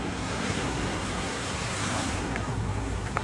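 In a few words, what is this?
waves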